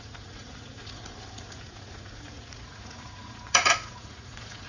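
Chilli sambal sizzling gently in a steel wok on the heat, over a steady low hum. About three and a half seconds in comes one short, loud, sharp clatter.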